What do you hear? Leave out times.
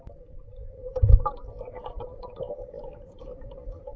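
Muffled underwater sound through a camera's waterproof housing.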